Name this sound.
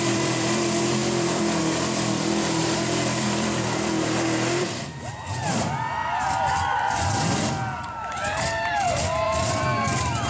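truck engine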